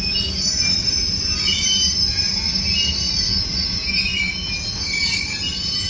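Freight train of covered hopper cars rolling past, its steel wheels squealing on the rails in many short high squeals over a steady low rumble, with a thin high whine throughout.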